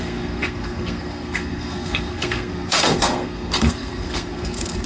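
Clanks and clicks of the Apple II Plus power supply's metal case being handled on a workbench as its bottom cover is worked off after the rivets were drilled out. There is a sharp clatter about three seconds in and another knock just under a second later, over a steady low hum.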